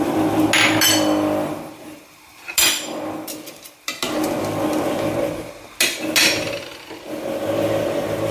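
A metal spoon knocking and clinking against a stew pot while stirring, about five sharp knocks spread through, over a steady low background hum.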